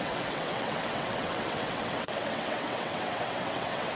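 Steady rushing of a small waterfall on a rocky stream. It cuts out for an instant a little over two seconds in, then carries on.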